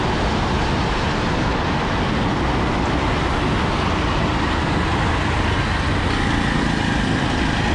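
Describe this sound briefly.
Steady, loud road traffic noise from a city street, with engines running underneath.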